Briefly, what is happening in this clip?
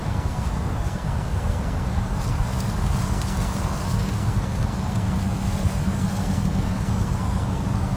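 A person blowing long breaths into a broom sedge tinder bundle to bring a char ember to flame, over a steady low rumble.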